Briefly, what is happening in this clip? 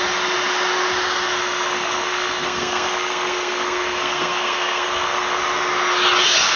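Miele Triflex HX1 cordless stick vacuum running.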